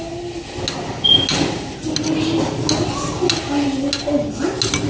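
Spoon stirring gelatin into mango pulp, tapping lightly against the bowl in irregular clinks about once or twice a second.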